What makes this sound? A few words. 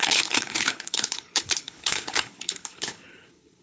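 card pack wrapper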